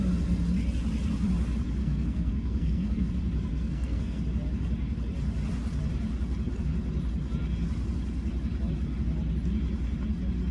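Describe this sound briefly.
Steady low engine rumble: a pickup truck idling close by, with a small boat's outboard motor running slowly as the boat is driven onto its trailer.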